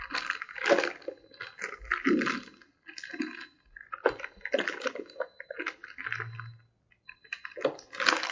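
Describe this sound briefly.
Plastic piping bag crinkling and a spoon scraping and tapping in a glass bowl as thick choux pastry dough is spooned into the bag, in short irregular bursts.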